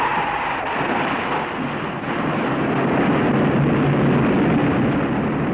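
Hollow jet regulating valve at the foot of a dam discharging under test at normal operating conditions: a loud, steady rush of spraying water, with a low hum underneath.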